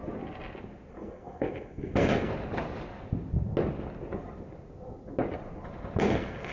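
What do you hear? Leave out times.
Fireworks and firecrackers going off in irregular, scattered sharp bangs, each with an echoing tail.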